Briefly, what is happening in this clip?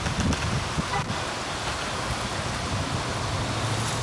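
Steady outdoor hiss.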